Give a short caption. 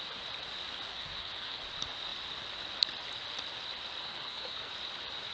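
Shallow river riffle running steadily over stones, with a constant high-pitched tone over it and a few sharp clicks scattered through.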